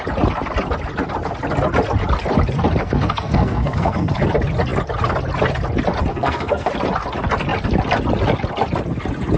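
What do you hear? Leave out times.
Water lapping and gurgling along the hull of a small wooden Ilur sailing dinghy under way.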